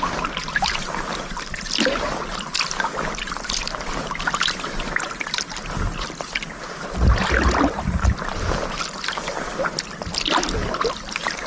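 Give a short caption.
Kayak paddle dipping into calm lake water, with many small irregular splashes and water dripping and trickling off the blade between strokes.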